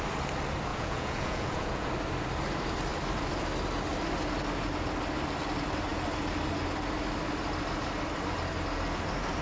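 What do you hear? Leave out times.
Farm tractors' diesel engines idling steadily, a low drone.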